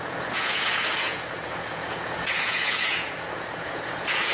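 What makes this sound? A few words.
crane truck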